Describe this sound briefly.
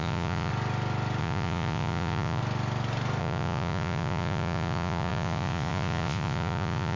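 Kohler engine of a Toro LX460 lawn tractor running at a steady speed while its variable-speed (CVT) belt drive is tried: the tractor won't drive forward, only backward, and the drive belt smokes at the front.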